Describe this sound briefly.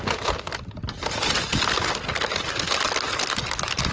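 Pink butcher paper crinkling and rustling as it is folded and rolled tightly around a smoked chuck roast, with brief pauses between folds.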